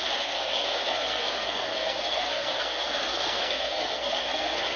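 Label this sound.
whirlpool jets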